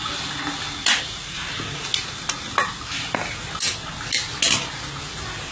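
Sharp metallic clicks and clinks, about eight of them at uneven intervals, from a metal hand tool working small lead fishing sinkers on a wooden block.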